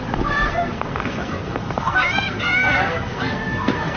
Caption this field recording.
Berlin, Görlitzer Park, cold Winter Sunday afternoon, heavy snowing, walking into the park, a playground /w a small hill, many kids and parents riding sledges, Corona/Covid rules are paused... (SD702, Audio Technica BP4025)